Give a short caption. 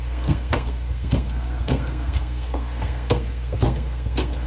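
Fork stabbing raw potatoes on a countertop to pierce the skins.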